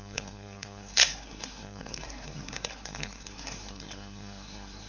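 A plastic first-aid packet is torn open with one sharp crackle about a second in. Lighter plastic rustles and clicks follow as a folded triangular bandage is pulled out. A steady electrical mains hum runs underneath throughout.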